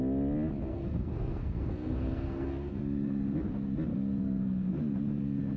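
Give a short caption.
Honda CRF150R dirt bike's four-stroke single-cylinder engine running while riding, its pitch slowly rising and falling with the throttle.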